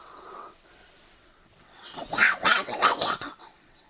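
A dog barking: a quick run of about five barks starting about two seconds in.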